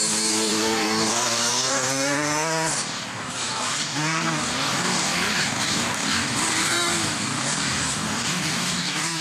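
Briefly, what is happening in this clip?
Evo-class twinshock motocross bikes racing, several engines at once, revving up in rising runs that drop back at each gear change as bikes pass and pull away.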